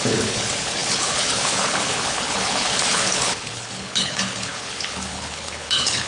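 Bonda batter deep-frying in hot oil: a steady crackling sizzle that drops quieter about halfway through, with a couple of light clicks near the end.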